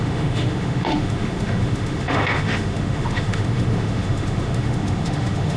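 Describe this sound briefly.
Salmon-head and tomato broth simmering in an enamelled cast-iron pot while a plastic ladle skims it, with a few light knocks of the ladle against the pot.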